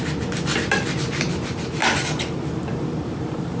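Kitchen knife sawing through the skin of a dragon fruit on a plate: faint rasping strokes. There is a sharp click about two seconds in and a smaller one near the end.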